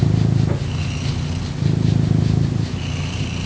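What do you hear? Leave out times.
Domestic tabby cat purring while being scratched on the head.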